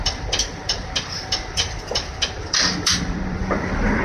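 Turn-signal relay ticking steadily inside an Isuzu PDG-LV234N2 city bus, about three ticks a second, over the bus's quiet idle. Two louder, sharper clicks come near the end.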